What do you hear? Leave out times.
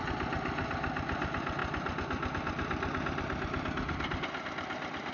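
Kubota RT120 single-cylinder diesel engine of a walk-behind power tiller running steadily under load as its cage wheels work through a flooded paddy, with rapid even firing pulses.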